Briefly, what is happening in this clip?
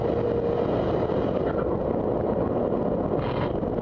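Isuzu D-MAX race pickup's 3.0-litre common-rail turbodiesel running hard under acceleration, heard from inside the stripped race cabin with heavy road and wind noise.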